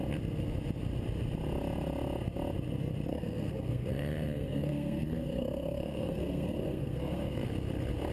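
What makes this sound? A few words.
dirt bike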